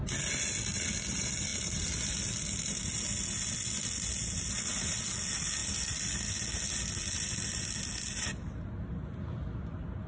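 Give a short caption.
Stick-welding arc crackling steadily as a 3/32-inch 6013 electrode burns at 90 amps.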